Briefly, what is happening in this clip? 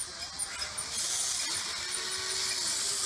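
Electric motors of a Huina 580 RC excavator whining, their pitch gliding up and down as the boom, arm and bucket move.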